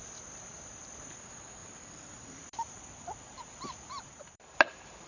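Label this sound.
chopping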